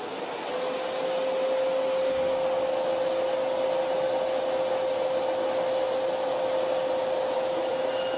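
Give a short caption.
Karger bench lathe, run by an electric motor on a frequency drive (VFD), starting up with a cast-iron brake disc in the chuck.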